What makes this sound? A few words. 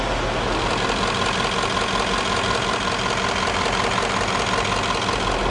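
diesel engine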